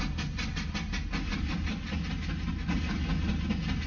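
Steam locomotive running: rapid, even chuffs about five a second over a steady low rumble and hiss.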